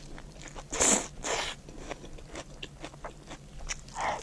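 A person chewing and biting food close to the microphone: scattered small clicks with louder noisy bites about half a second in and again near the end.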